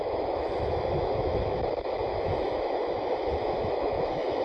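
Steady static hiss from a handheld CB radio receiving an empty channel 27 after a call, with no station answering.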